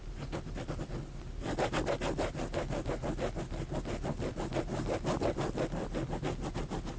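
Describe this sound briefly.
Close, dense scratching and rubbing at the microphone in long stretches of rapid strokes.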